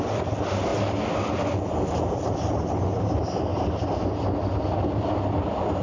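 A 300–400 hp turbo diesel longtail boat engine running hard at full speed, a steady deep drone under the rush of water spray and wind, during a fast pull. A faint high whine slowly falls in pitch through the middle.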